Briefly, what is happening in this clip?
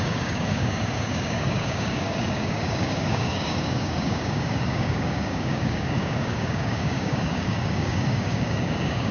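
Steady rush of fast-flowing, choppy river water, an even noise that holds at one level.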